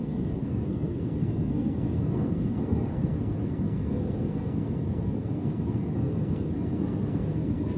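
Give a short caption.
Airliner's jet engines at takeoff power heard from inside the passenger cabin: a loud, steady deep noise with a faint steady whine, through the takeoff roll, liftoff and initial climb.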